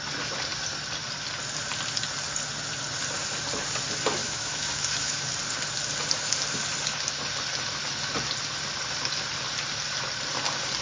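Floured chicken wings deep-frying in a pot of hot oil: steady sizzling with scattered pops and crackles as more pieces are lowered in. A louder high hiss starts suddenly about one and a half seconds in and cuts off a little past the middle.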